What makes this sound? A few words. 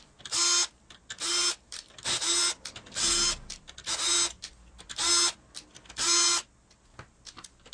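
cordless drill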